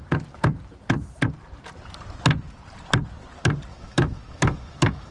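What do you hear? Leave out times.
Cleaver chopping a tulingan (bullet tuna) on a wooden plank.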